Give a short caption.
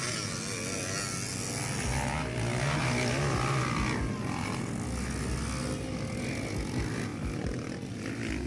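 Motocross dirt bikes revving and accelerating along a dirt track, their engine pitch rising and falling.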